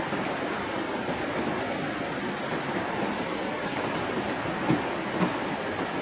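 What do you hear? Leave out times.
River water rushing steadily over rocky rapids.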